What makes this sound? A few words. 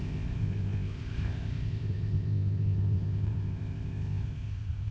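motorcycle engine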